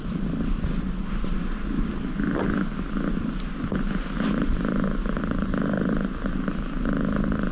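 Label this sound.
cat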